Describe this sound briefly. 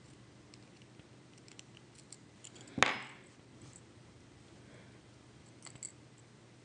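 Aluminium Element Case Vapor bumper pieces being handled and fitted around an iPhone 4, making scattered sharp clicks.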